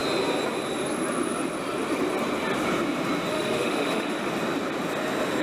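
Alstom Citadis low-floor tram passing close by at low speed: a steady rumble of wheels on rail, with a faint high whine over it for the first second or so.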